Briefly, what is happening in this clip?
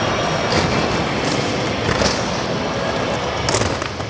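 Skateboard wheels rolling on a concrete floor, with sharp clacks of the board popping and landing.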